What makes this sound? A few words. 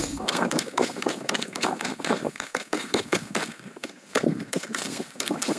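digging tool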